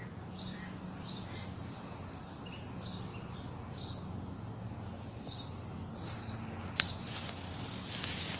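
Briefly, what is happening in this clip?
Birds calling, a quick series of short high chirps repeating throughout.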